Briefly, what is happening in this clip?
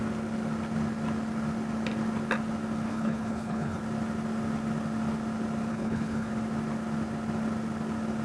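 Steady mechanical hum of a small machine, such as a fan, running at a constant pitch with a strong low tone.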